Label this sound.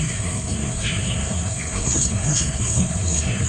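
insect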